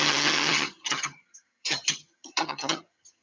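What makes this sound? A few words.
sewing machine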